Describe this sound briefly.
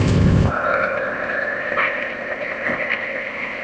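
A steady low motor hum with wind noise at the ice hole.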